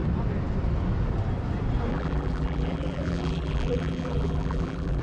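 Downtown street ambience: a steady low rumble of traffic with scattered voices of passers-by, and a faint high hiss with two thin steady tones from about three to four and a half seconds in.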